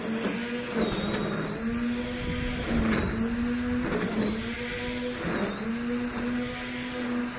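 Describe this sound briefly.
Black & Decker GrassHog 800 W corded electric string trimmer running, its motor pitch dipping briefly again and again as the line cuts into the grass.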